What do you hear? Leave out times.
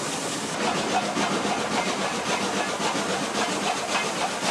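Steam-hauled trains running at speed, heard from a carriage window: a steady rush of running noise and hiss.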